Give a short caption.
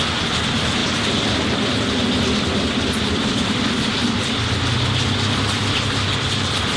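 Heavy rain falling steadily on tree leaves, lawn and garden, a dense, even hiss.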